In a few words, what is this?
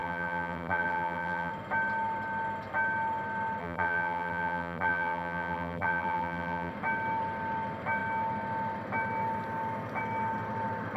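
crossing bell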